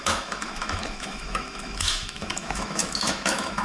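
Plastic Lego pieces clicking and rattling as parts are pressed together and fitted, with two sharper snaps: one just after the start and one about halfway through.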